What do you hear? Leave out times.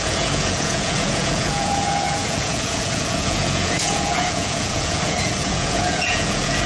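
Forklift engine running steadily while it carries and sets down another forklift, with a few short high squeaks and light clicks over the engine noise.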